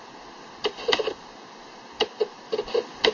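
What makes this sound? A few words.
clicks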